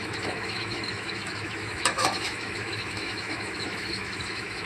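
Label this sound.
strainer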